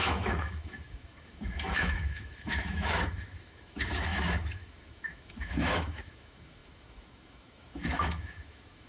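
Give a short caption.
Wooden venetian blind slats knocking and rustling against one another as a cat pushes along the windowsill behind them, in irregular bursts about a dozen times.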